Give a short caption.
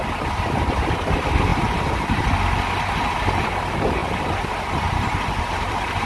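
Semi-truck diesel engine idling steadily, a low rumble with a steady whine over it.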